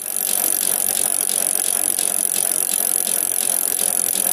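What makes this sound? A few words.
sound effect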